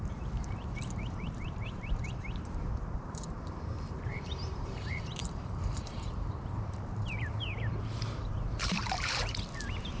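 A small largemouth bass dropped back into the pond, hitting the water with one sharp splash about nine seconds in. Birds chirp in quick falling notes in the background over a steady low rumble.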